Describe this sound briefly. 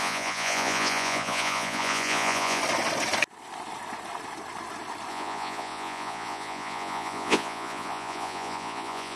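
Water pouring from a pipe into an aluminium pot while hands rinse and swish raw chicken pieces in it.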